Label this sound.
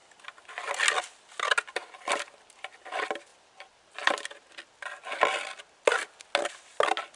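brush rustling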